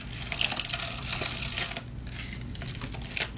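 Latex-and-toilet-paper prosthetic being peeled off the skin at the chin: a sticky, crackling tearing.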